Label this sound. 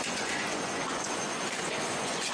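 dove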